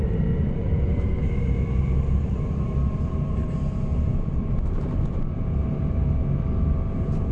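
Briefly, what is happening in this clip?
Volvo B7TL double-decker bus's engine and driveline heard from inside the passenger saloon while under way: a steady low rumble.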